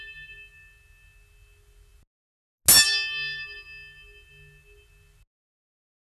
Sound effects > Objects / House appliances
custom sword fencing like rattly hits sounds inspired by heavens feel and demon slayer. utilizing metal silverware spoons and forks with two spoons tied or tapped to a string.